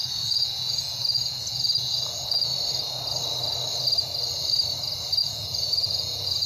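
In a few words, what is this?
cricket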